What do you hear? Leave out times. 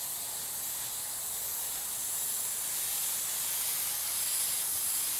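Tamiya aerosol spray paint can spraying.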